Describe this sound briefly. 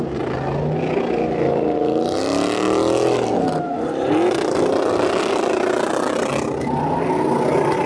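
Several pickup truck engines revving hard at once during burnouts, pitch rising and falling over and over, with tyres spinning on the pavement.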